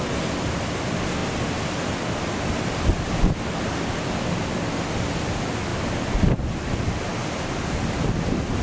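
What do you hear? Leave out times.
Tropical-storm wind buffeting the microphone over the steady rush of heavy surf breaking below. Gusts strike the microphone as brief low thumps several times.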